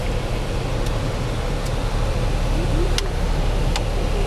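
Steady low rumble of a car's running engine and road noise heard from inside the cabin as the car creeps forward in line, with two faint clicks about three and four seconds in.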